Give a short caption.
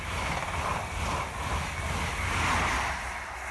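East Midlands Trains High Speed Train (InterCity 125) passing close at speed.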